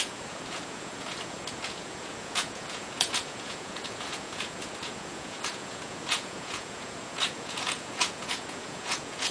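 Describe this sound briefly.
Cube4You 3x3x7 plastic cuboid twisty puzzle being turned by hand: irregular clicks and clacks of its layers snapping round, sometimes several in quick succession, over a faint steady hiss.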